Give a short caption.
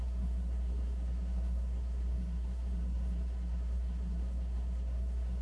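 Steady electrical mains hum: a low, unchanging buzz with several fainter higher tones stacked above it.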